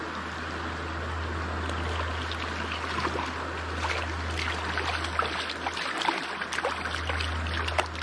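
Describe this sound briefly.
Steady rush of shallow river water flowing past, with scattered small ticks and splashes.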